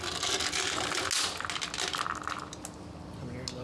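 Small clicks and rattles from an Archon Type B polymer-frame pistol being handled and turned over in the hands, with one sharper click a little over a second in.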